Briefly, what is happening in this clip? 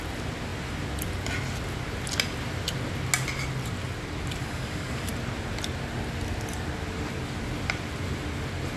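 A metal spoon stirring fried rice in a nonstick frying pan, with irregular clicks and taps of the spoon against the pan over a steady low hum.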